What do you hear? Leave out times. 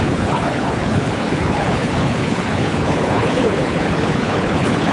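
Ocean surf breaking on the reef, a steady, unbroken rushing noise, with faint voices in the background.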